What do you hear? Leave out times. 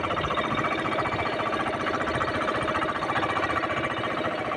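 Outrigger fishing boat's engine running steadily under way, with a fast, even pulsing beat.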